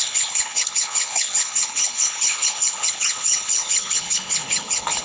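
Woodpecker nestlings calling from inside a nest hole in a tree trunk: an unbroken, rapid series of short, high-pitched cries, about five a second.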